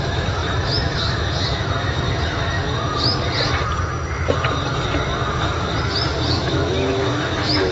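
Outdoor ambience: small birds chirping in short, quick high notes that recur every second or two, over a steady high insect drone and a low background rumble. A few short low notes sound near the end.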